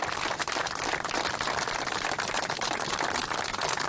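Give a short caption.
A crowd applauding, many hands clapping steadily.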